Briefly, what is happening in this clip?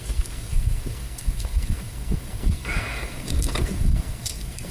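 Scattered metallic clicks, knocks and rustles as a bass is unhooked from a crankbait with metal pliers and handled on a plastic kayak, over a steady low rumble.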